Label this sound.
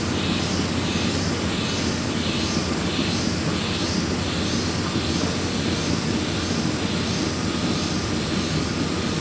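insect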